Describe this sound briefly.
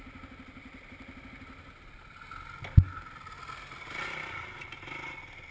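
Dirt bike engine running at a low, steady putter while the bike creeps over slickrock.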